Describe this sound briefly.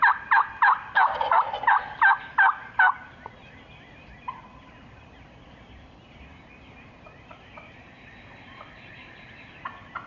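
Wild turkeys calling from the roost.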